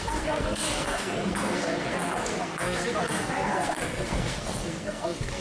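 Irregular sharp clicks of table tennis balls striking bats and tables from rallies around a sports hall, over a background murmur of voices.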